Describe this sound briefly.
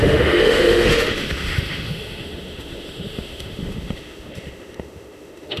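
Underwater noise picked up by a camera on a steel anchor's chain as it is dragged across a muddy seabed: a steady hum with scattered low knocks and scraping.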